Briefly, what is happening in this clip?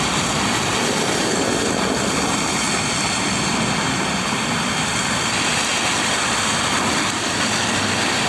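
Street traffic on a slushy road: diesel trucks and cars driving past, engines running and tyres hissing through wet slush, the sound shifting abruptly a couple of times.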